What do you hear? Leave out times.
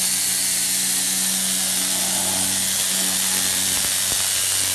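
Hotsy cold-water pressure washer running steadily: a loud continuous hiss of the turbo nozzle's jet blasting a metal wedge-wire screen, over the pump's steady hum.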